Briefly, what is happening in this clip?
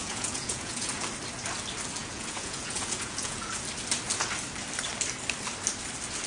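Rain falling, a steady hiss with many scattered drips and ticks.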